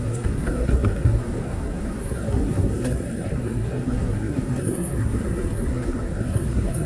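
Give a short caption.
Miniature railway train running on its track: a steady low rumble.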